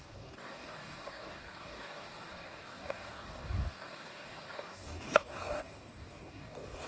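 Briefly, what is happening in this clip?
Knife chopping vegetables on a wooden board.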